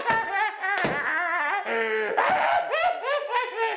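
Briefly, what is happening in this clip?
A man laughing long and hard, an exaggerated villain's cackle in rapid "ha-ha" pulses.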